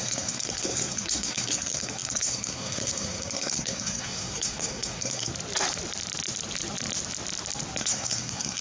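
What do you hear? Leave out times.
Knife scraping and cutting a catfish against a rock: irregular sharp clicks and scrapes, some louder than others, with no steady rhythm.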